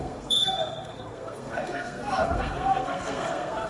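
Referee's whistle blown once about half a second in: a short, sharp, steady high note signalling the restart of the freestyle wrestling bout. Voices fill the hall around it.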